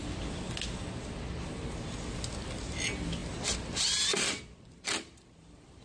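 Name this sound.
cordless drill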